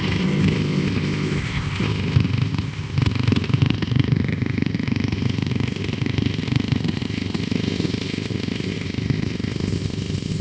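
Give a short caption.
Heathkit Hilltopper mini bike's small engine running steadily under a rider.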